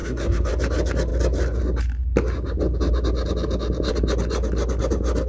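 Coin scratching the latex coating off a paper lottery scratch-off ticket in rapid back-and-forth strokes, with a brief pause about two seconds in.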